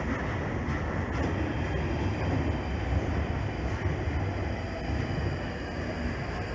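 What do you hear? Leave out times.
London Underground Northern line 1995 Stock train running into the platform past the camera: a loud, steady rumble of wheels on rail and traction motors.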